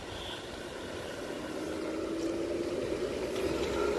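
Truck engine running steadily, growing louder as the truck approaches over the rutted mud road.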